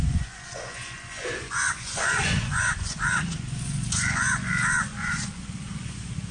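Crows cawing repeatedly, short harsh calls coming in several quick runs, over a low steady hum.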